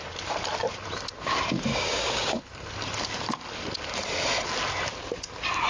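Irregular wooden knocks and clatter as coconut-shell bowls of fresh red chillies and grated coconut are tipped and tapped into a wooden mortar, over a steady hiss.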